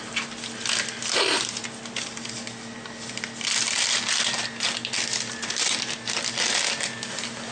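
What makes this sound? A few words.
plastic bag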